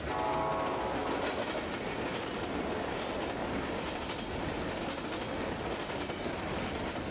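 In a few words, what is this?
train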